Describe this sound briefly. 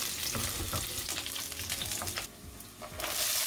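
Food frying in a hot pan while a spatula stirs it, clattering and tapping against the pan.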